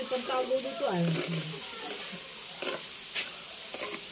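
Pork and sausage slices sizzling on an electric grill plate while metal tongs stir and scrape through them, with a few sharp clicks of the tongs in the second half.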